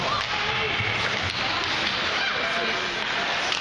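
Ice hockey play in an arena: a steady wash of skates on the ice and crowd noise, broken by several sharp clacks of sticks and puck, the loudest near the end.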